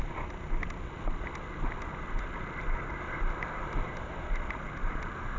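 Footsteps heard through a chest-mounted camera: low thumps about twice a second at a walking pace, with the hiss of a car passing on the road swelling midway.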